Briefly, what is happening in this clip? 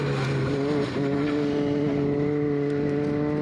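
Peugeot 106 XSi's four-cylinder engine being driven hard, its revs rising and dropping again and again as the car accelerates and slows between cones.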